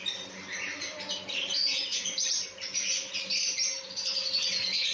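A flock of caged small parrots chirping and squawking, the calls growing into a dense, continuous chatter about halfway through, over a steady faint hum.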